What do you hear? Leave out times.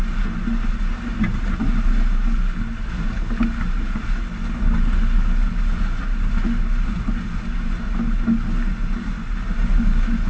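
Steady rush of water along the hulls of a Stiletto 27 catamaran sailing at about 7 to 8 knots, mixed with a low rumble of wind on the microphone.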